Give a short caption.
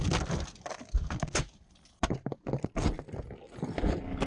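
A car crashing off the road.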